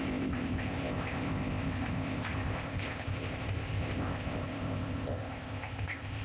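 Suzuki Carry 1.0's four-cylinder engine running steadily at idle, heard from the tailpipe end. The engine ran low on oil and now blows smoke, which the mechanic says only an engine overhaul will cure.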